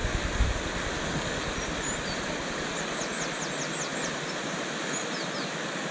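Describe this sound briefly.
Water rushing steadily over a low concrete river weir.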